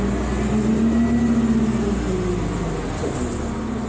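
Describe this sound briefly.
Cabin sound of a 2001 New Flyer D40LF transit bus under way: its Cummins Westport ISC-280 engine and ZF Ecomat automatic driveline with road rumble, heard from inside the bus.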